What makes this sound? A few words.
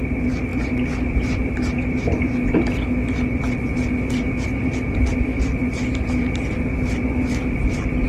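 comb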